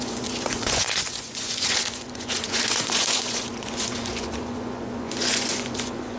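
Clear plastic wrapping crinkling and crackling in irregular bursts as a hard-shell laptop case is pulled out of it, loudest about half a second in. A faint steady hum runs underneath.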